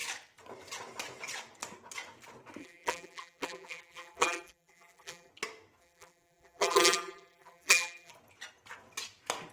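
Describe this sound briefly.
Metal spatula scraping and clanking against an iron kadhai as soft cooked tomatoes are stirred and mashed, in irregular strokes with a few louder clatters.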